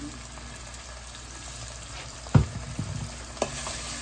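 Diced onions frying in oil in a pan with a steady sizzle, stirred with a wooden spoon. A sharp knock about halfway through is the loudest sound, followed by a few lighter knocks.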